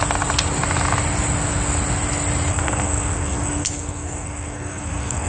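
Steady high insect chorus, with two small clicks, about half a second in and near four seconds, as cartridge shells are put back into the cylinder of a broken-open Schofield CO2 BB revolver.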